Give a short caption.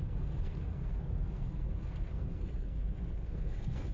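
Off-road 4x4 driving: a steady, loud low rumble of engine and tyres.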